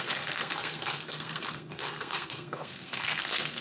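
Thin clear plastic bag crinkling and rustling as it is handled, a dense run of small crackles with a few louder patches.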